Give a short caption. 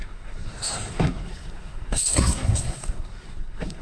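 Wind buffeting the microphone on an open fishing boat.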